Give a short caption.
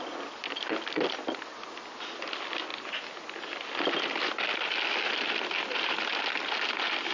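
Lab cross Staffie puppy scrabbling about on a trampoline mat and mouthing the padded net pole: a rapid jumble of scuffs, patters and crinkles.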